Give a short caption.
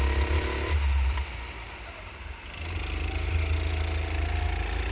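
Onboard sound of a 9 HP petrol rental go-kart engine, its pitch climbing as the kart accelerates down each straight and falling back as it lifts for the corners, several times over, with a heavy low rumble underneath.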